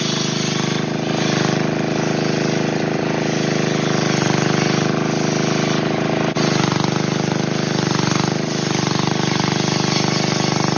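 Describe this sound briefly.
Large homemade circular saw blade ripping through a teak log: a steady machine drone under the harsh hiss of the cut.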